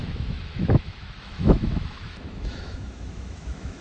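Two short knocks, a little under a second apart, as battery terminal clamps are pressed down onto the posts of a car battery, over a low wind rumble on the microphone.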